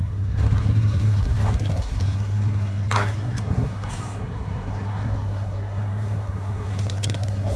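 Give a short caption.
Vehicle engine running steadily at low speed, a constant low hum.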